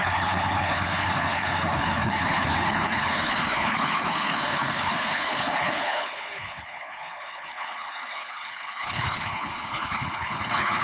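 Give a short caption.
Massey Ferguson 375 tractor's four-cylinder diesel engine working under load as it pushes soil with a front blade.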